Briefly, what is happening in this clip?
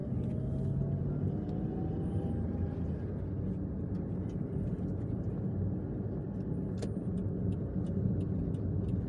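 Perodua car driving, heard from inside the cabin: engine and road rumble building as it pulls away.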